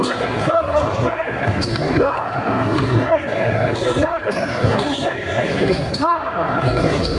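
Live basketball game sounds on a gym floor: a ball bouncing and sneakers squeaking roughly once a second, with players' voices in the echoing hall.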